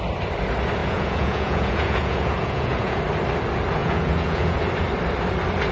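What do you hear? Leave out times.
Taiwan Railways DMU2800 diesel multiple unit pulling away down the line: a steady low drone with wheel and rail noise and a few scattered clicks over the rail joints.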